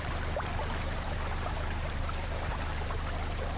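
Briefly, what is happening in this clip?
Floodwater pouring and trickling steadily, with a few faint scattered drips.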